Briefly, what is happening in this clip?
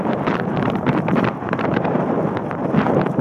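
Wind buffeting the microphone of a camera riding on a TerraTrike Rambler recumbent trike, over the steady rumble of its tyres on a rough path, with frequent short rattles and clicks as the trike runs over the bumps.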